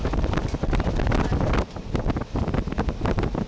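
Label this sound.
train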